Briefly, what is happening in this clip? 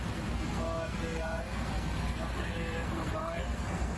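Engines of several vintage tractors running as they drive slowly past one after another, a steady low engine note with no let-up.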